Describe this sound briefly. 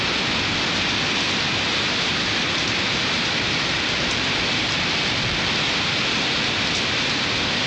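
Steady, even rushing noise of stormy weather by the sea, with no distinct events.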